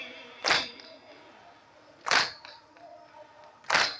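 A crowd of mourners beating their chests in unison (matam): three loud slaps, evenly spaced about a second and a half apart, with faint chanting between the strokes.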